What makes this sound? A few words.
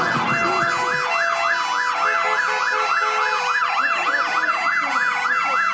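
siren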